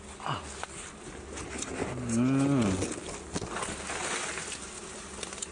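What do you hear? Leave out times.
Wild honey bees buzzing steadily around their small open comb, mixed with crackles and clicks as the wax comb is broken off and eaten.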